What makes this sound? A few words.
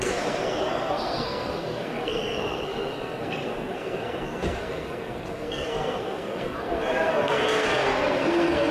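crowd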